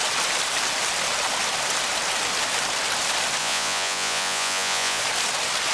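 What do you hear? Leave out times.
Turbulent creek water churning and rushing steadily, a continuous even splashing rush with no breaks.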